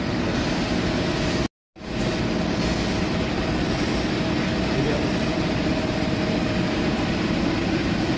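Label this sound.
hammer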